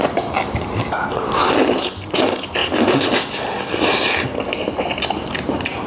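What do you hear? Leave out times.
Close-miked eating sounds: a man chewing and slurping braised beef trotter meat straight from a bowl, with chopsticks clicking against the bowl in irregular bursts.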